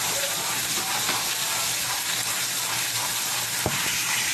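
Food sizzling steadily in a frying pan, with one sharp knock about four seconds in.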